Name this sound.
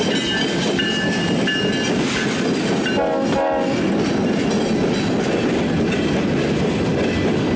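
freight train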